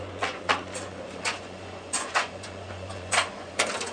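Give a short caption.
Clothes dryer running: a steady hum with clothes knocking irregularly in the tumbling drum.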